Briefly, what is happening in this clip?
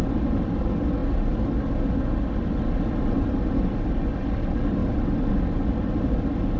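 A car driving.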